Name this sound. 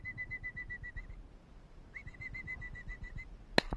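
whistle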